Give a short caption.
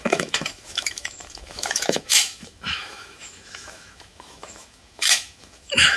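Sharp clicks and clacks of an AP80 air rifle being handled.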